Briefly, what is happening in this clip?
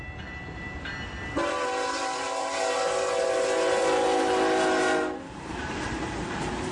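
BNSF diesel freight locomotive's air horn sounding the grade-crossing signal: two long blasts, a short one and a final long one.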